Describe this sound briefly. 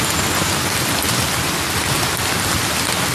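Steady rain mixed with a crackling fireplace fire: an even hiss of rainfall with scattered sharp pops and crackles.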